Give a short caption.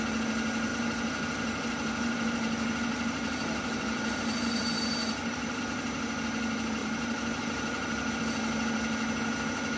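CNC milling machine spindle running steadily while it turns a small brass part as a lathe, a constant motor hum and whine.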